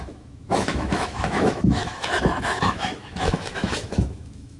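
A freshly bathed, wet small dog rolling and rubbing itself dry on a rug against an ottoman: irregular scuffling of fur on carpet with a few soft thumps, starting about half a second in and dying away about a second before the end.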